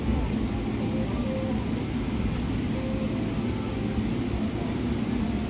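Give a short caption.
Steady drone of an airliner cabin in flight, with faint, indistinct voices under it.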